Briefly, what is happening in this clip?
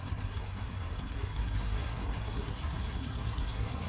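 Jabiru 3300 six-cylinder air-cooled aircraft engine of a Conquest 180 idling steadily at low propeller speed, heard from outside the aircraft under the wing.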